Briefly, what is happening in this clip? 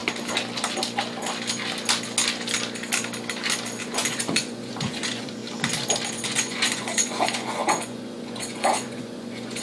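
A pug eating its dinner fast.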